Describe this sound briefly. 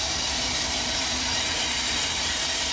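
Freight train's lead diesel-electric locomotives passing close by on a curve: the engines run with a steady low rumble while the steel wheels squeal in the curve and clatter over the rails.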